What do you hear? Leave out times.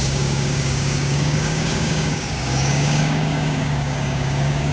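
Truck engine running under load, heard from inside the cab while driving over a muddy dirt track.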